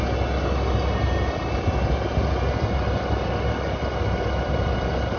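AgXeed robot tractor running steadily as the tracked machine moves slowly forward, driving a rear-mounted spading machine through the soil. The sound is a continuous low rumble with a few faint, steady high whines above it.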